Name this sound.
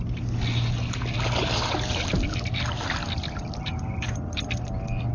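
waterfowl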